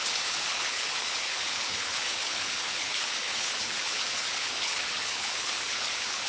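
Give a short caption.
Steady rain falling on a garden and wet flagstone patio.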